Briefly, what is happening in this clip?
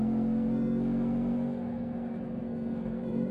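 Yamaha MT-10's crossplane inline-four engine pulling along under throttle while riding.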